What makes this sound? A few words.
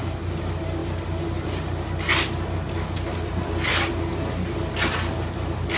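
knocking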